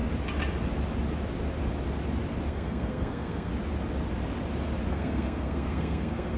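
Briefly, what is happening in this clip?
Steady low machinery drone with light metallic clinks of valve parts being handled on a diesel cylinder head.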